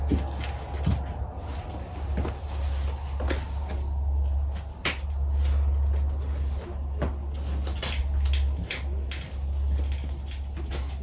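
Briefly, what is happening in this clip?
A bouldering climber's hands and rubber-soled shoes scuffing and tapping on granite in short, irregular clicks and knocks as he moves through an overhang, over a steady low hum.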